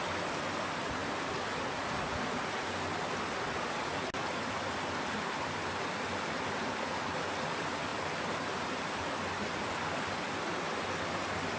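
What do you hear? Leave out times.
Mountain valley stream flowing: a loud, steady rush of water.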